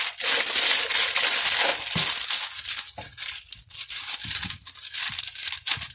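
Plastic courier mailer bag crinkling as it is handled, then scissors cutting through the plastic in a series of short snips in the second half.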